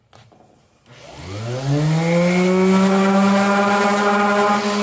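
Porter-Cable random orbit sander starting up about a second in, its whine rising in pitch and then running steadily, with a hiss as the pad sands dried spot putty off a primed plywood box.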